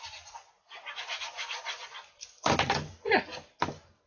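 A glue stick scrubbed back and forth over a sheet of designer paper, followed in the second half by three sharp thuds on the desk, the first the loudest.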